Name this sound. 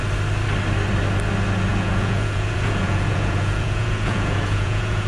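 truck engine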